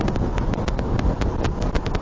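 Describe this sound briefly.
Sport motorcycle cruising at a steady highway speed: a steady engine note under heavy wind rush on the microphone, with frequent sharp clicks.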